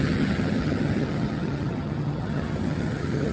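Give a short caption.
Small waves breaking and washing up a dark sand beach.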